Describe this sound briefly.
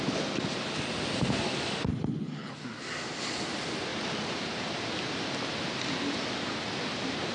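Steady hiss of a large auditorium's room tone.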